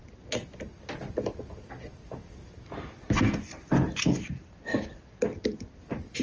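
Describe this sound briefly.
Lock picking in an old UAP euro cylinder.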